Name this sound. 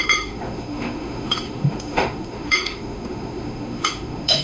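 cutlery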